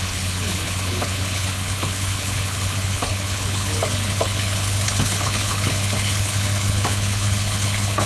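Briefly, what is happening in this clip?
Chicken pieces sizzling in a nonstick frying pan as a wooden spatula stirs them, with scattered clicks of the spatula against the pan, over a steady low hum.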